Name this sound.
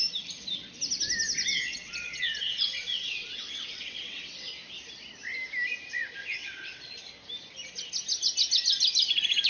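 bird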